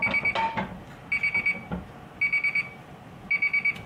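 Kitchen timer alarm beeping in groups of four quick high beeps, about one group a second, signalling that the set cooking time is up. A few knocks come between the beep groups.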